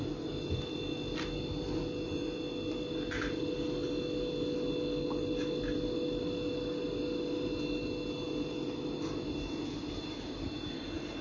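A steady mechanical hum with several fixed tones, broken by a few faint clicks.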